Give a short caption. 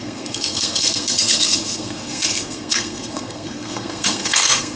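Slices of red onion being pushed apart into rings by hand on a wooden cutting board: light clicks and crackles of the onion layers and knife.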